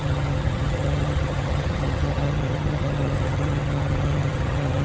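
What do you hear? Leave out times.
Heavy diesel engine of earthmoving equipment running at a steady speed.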